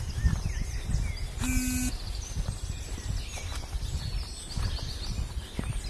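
Small birds singing and chirping in woodland, with quick high trills, over steady low rumbling noise on the microphone. A short buzzy tone sounds about two seconds in.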